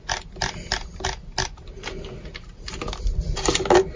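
Nikon DSLR command dial clicking through its detents, a handful of light, spaced clicks in the first second and a half, then a few fainter ones near the end. Each click steps the aperture value that the lens chip reports.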